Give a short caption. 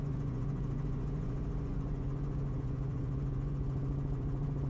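Helicopter in flight: a loud, steady drone of engine and rotors with a strong low hum and a few fainter steady whines above it.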